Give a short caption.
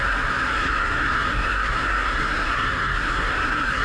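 Derbi Senda Xtreme 50's small two-stroke single-cylinder engine running at a steady high buzz while riding, with wind noise on the microphone.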